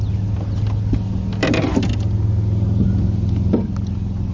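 Boat motor running with a steady low hum. About two seconds in there is a short clattering rattle as the caught largemouth bass is handled and unhooked.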